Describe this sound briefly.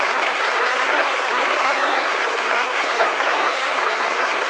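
Waterfall cascading in white water down a rocky slope: a steady, loud rush of falling water.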